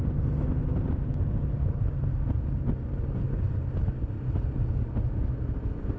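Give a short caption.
Motorcycle engine running at road speed under a heavy rush of wind on the microphone. The engine note shifts up and down a few times as the speed changes.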